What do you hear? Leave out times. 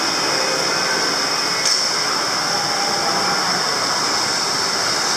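Pond aerator churning the water of a shrimp-fishing pond: a steady rushing hiss with a few faint clicks.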